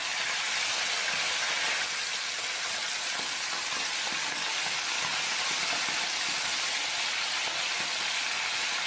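Small salted fish (ikan asin) deep-frying in hot oil in a pan: a loud, steady sizzle.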